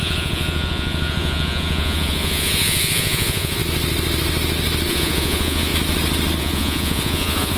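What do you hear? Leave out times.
Darjeeling Himalayan Railway toy train's diesel locomotive running past with a steady low engine drone and the rattle of its wheels on the narrow-gauge rails.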